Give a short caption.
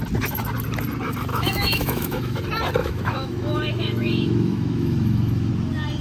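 Dogs at play, whining in short high-pitched bursts with some panting, over a steady low hum.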